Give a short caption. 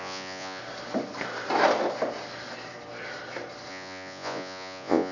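Hand-held cloth pad rubbed back and forth over a smooth mold surface, waxing it with mold-release wax. The strokes come irregularly, a few of them louder.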